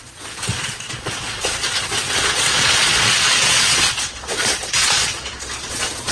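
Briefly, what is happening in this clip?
A large heap of plastic highlighter pens pouring out of a canvas tote bag onto carpet.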